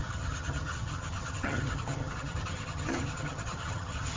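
Pencil held on its side shading on paper over a clipboard: a steady scratching of rapid back-and-forth strokes. Two short clicks about a second and a half apart.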